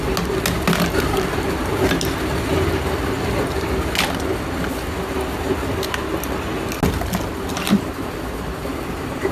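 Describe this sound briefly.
Small hammer tapping and chipping at a slab of black-roasted multani mitti (fuller's earth clay).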